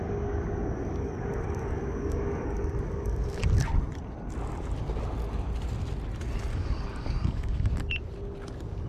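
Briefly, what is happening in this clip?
A steady engine drone, with a single held note that sags slightly in pitch.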